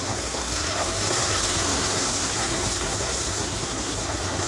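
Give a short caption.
Van Dijke waste water separation screen running: processing water rushing through the wet inclined belt screen as a steady hiss, over the low hum of its drive motor.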